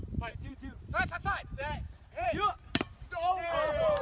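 Teenage boys shouting and calling out during a volleyball game, with a low wind rumble on the microphone and a single sharp smack about three seconds in, a hand hitting the volleyball.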